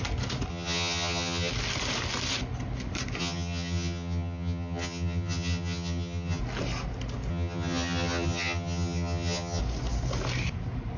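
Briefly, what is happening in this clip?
Scissors snipping through a plastic courier mailer and the plastic bag rustling as a cardboard box is worked out of it, with irregular clicks and handling knocks.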